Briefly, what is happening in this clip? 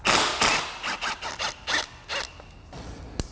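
Plastic clicks and rustling as the engine's wiring-harness connectors are unplugged and the harness is lifted away.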